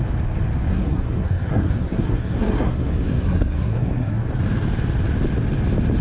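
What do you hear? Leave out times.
Steady wind rushing over the microphone of a motorcycle cruising at highway speed, over the low, even drone of the Honda CB350's single-cylinder engine.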